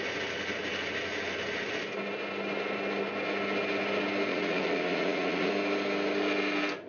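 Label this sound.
drill press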